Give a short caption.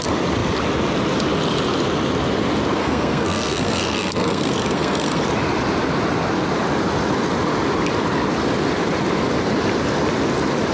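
Steady rush of fast river current running over rocks, with a few short clicks now and then.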